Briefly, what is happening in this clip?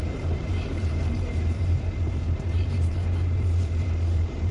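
A city tram running along its rails, heard from on board: a steady low rumble throughout.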